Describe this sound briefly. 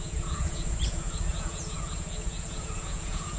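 Outdoor ambience of small birds chirping over a low rumble.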